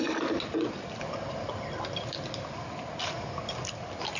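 A brief voice at the start, then faint scattered ticks and small taps as a condiment is shaken from a small glass bottle onto a plate.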